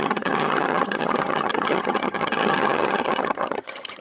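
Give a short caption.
Hard boilies (round carp baits) poured from a plastic bag into a plastic bucket.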